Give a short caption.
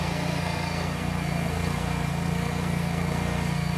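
Barreto 30SG stump grinder's 31-horsepower gas engine running steadily.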